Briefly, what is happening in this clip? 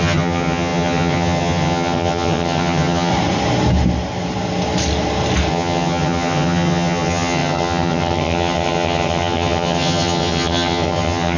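Rowenta vacuum cleaner running steadily with a constant whine, its wand nozzle drawn over a wooden parquet floor.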